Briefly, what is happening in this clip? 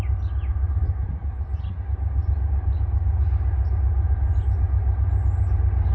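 Norfolk Southern diesel locomotive approaching and passing at the head of a loaded coal train. A low rumble grows steadily louder.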